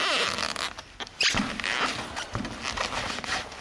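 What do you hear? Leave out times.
Rustling, scraping and small clicks of shoelaces being pulled tight and tied on Saucony running shoes, with occasional light knocks of the shoes on a wooden floor.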